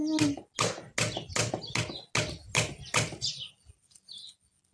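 A brief pitched tone, then a run of about eight sharp, evenly spaced taps, roughly two and a half a second, that stop a little over three seconds in.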